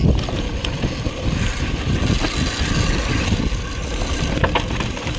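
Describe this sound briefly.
Mountain bike descending a dry dirt singletrack: wind rushing over the microphone and knobby tyres rolling on the dirt, with frequent small clicks and rattles from the bike over bumps.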